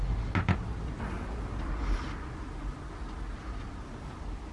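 Two sharp clicks close together about half a second in, from the metal gear-housing parts of a disassembled angle grinder being handled and set down, followed by faint handling rustle.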